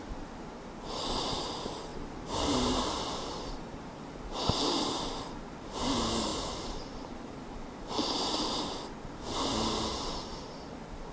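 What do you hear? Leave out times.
A man breathing slowly and deeply in and out while holding a child's pose stretch, several full breaths in a steady rhythm.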